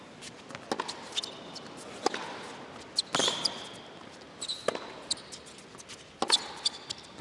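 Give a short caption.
Tennis rally on an indoor hard court.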